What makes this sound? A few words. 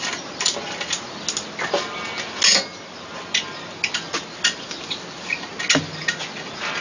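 ratchet wrench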